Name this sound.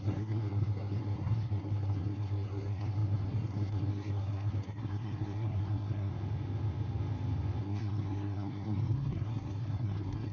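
motor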